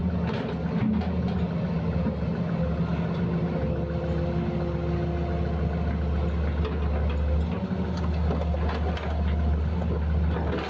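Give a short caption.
Hitachi hydraulic excavator's diesel engine running steadily as it digs and swings, its low hum swelling and easing several times.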